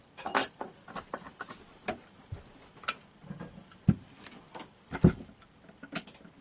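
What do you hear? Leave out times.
Irregular clicks, taps and knocks of hard plastic parts being handled and fitted together, a bolt and toroid assembly going onto a clear plastic frame.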